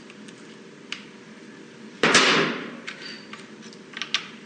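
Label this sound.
tool handling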